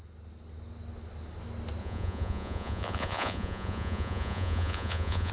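Paper coffee package crinkling and rustling as it is handled, loudest in a short burst about three seconds in, with a few lighter crackles afterwards, over a steady low hum.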